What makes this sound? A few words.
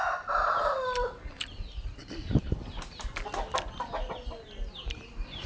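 rooster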